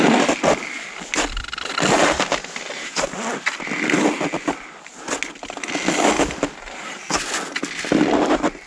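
Boots crunching slowly in packed snow, one step every second or so and uneven, with a few sharp clicks among them.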